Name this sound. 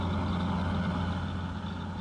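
combine harvester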